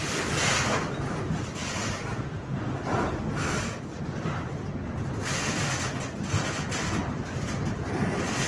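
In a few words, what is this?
freight train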